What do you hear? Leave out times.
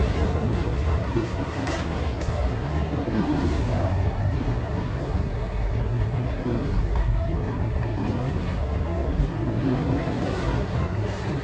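Freight train wagons rolling past: a steady rumble of steel wheels on the rails, with irregular clacks and knocks as the wheels pass over rail joints.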